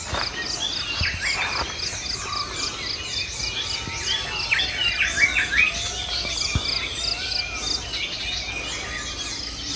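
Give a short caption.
Morning chorus of many birds chirping and calling, over a steady high pulsing of insects.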